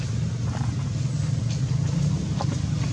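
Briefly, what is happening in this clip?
Steady low rumble of an engine running, with a few faint short clicks over it.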